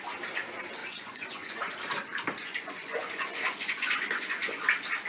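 Water and bubble-bath foam in a full bathtub, with faint small splashes and many short scattered crackles.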